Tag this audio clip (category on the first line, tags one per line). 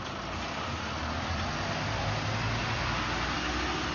Sound effects > Vehicles
transportation
vehicle
bus